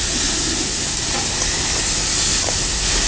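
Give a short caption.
Ribeye steaks and oiled zucchini slices sizzling steadily on the hot grates of a gas grill, with a few light clicks as tongs set more zucchini down.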